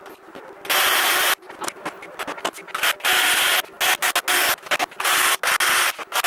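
Black & Decker Matrix cordless drill boring holes into the pedalboard's mahogany side, run in short bursts that start and stop sharply: a longer run about half a second in, then many brief ones.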